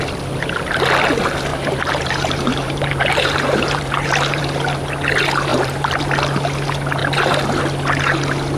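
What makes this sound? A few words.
kayak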